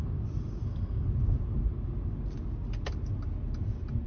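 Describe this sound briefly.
Car interior road noise while driving: a steady low rumble of engine and tyres.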